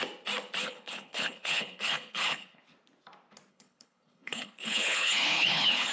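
Cordless drill boring a quarter-inch hole through a snowmobile's aluminum tunnel. It is first run in short pulses, about three a second, then after a pause it runs steadily with a whine that wavers in pitch as the bit cuts.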